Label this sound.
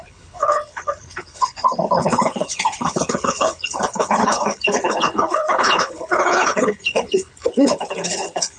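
rooster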